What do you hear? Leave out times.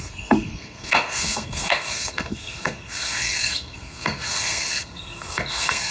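Dry rub sprinkled and rubbed by hand onto thick raw bone-in steaks, with scattered sharp taps.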